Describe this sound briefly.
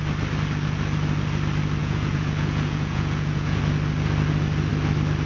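Steady drone of a B-25 Mitchell bomber's twin radial piston engines in cruise, heard from inside the aircraft.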